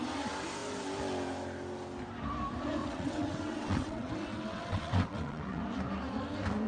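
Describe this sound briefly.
Drift cars in a tandem slide, one a 1JZ-powered BMW E46: engines revving up and down on the throttle over continuous tyre squeal and skidding.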